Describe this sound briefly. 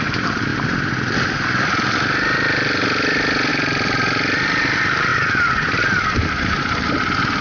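Trials motorcycle engine running at low revs, the throttle opened and closed so the engine note keeps rising and falling as the bike is ridden slowly over rough ground, with short knocks throughout.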